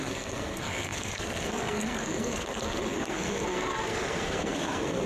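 Pool water sloshing and lightly splashing as children swim and kick in shallow water, with faint distant voices.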